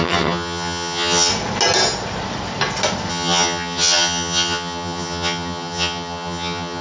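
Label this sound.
pots and utensils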